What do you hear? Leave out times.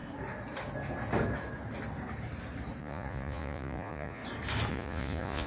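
Chicken pecking at a chayote fruit on the ground, soft taps of its beak on the fruit.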